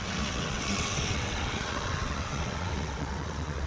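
Steady, loud rumble of a car driving at speed, with road and wind noise filling the cabin.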